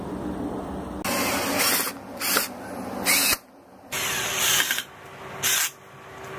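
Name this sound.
cordless drill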